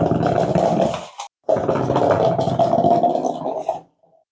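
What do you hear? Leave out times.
Rubber-band-powered paper cup toy running across a wooden laminate floor on its plasticine-filled bottle-cap roller, the cup buzzing as it rolls.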